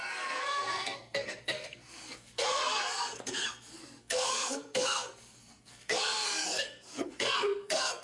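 A man coughing over and over, a long run of hacking, staged coughs and throat-clearing, some with a voiced groan.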